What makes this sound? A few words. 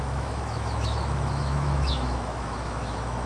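ambience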